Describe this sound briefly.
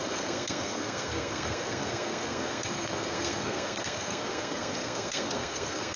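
Drill bit of a hand-twisted homemade drill cutting into the metal rivet of a diecast Hot Wheels car: irregular sharp ticks and clicks, about a dozen, over a steady hiss.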